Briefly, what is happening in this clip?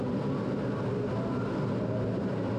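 Steady, loud cockpit noise of a CT-114 Tutor jet in flight: its single turbojet engine and the airflow over the canopy, heard from inside the cockpit.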